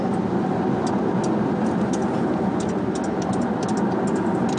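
Car cabin noise while driving: a steady rumble of road and engine, with a few light clicks scattered through it.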